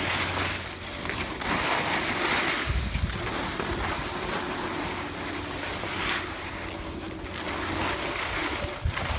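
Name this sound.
skis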